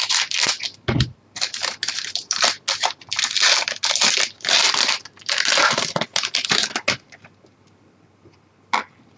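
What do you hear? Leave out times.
Trading card packs being torn open and their wrappers crinkled, with cards sliding and flicking against each other in the hands.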